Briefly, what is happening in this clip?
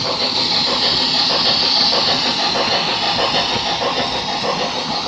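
OO gauge model steam locomotive and goods wagons running past on the track.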